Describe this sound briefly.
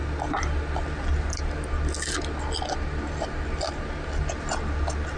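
Close-miked chewing and biting of food, with scattered short, sharp crunches and clicks over a steady low hum.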